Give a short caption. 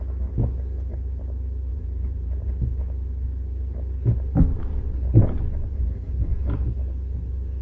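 Steady low electrical hum in the recording, with a few short knocks.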